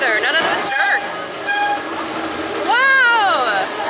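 Roller-coaster riders' voices, ending in a long rising-then-falling call near the end. A brief steady tone sounds about a second in.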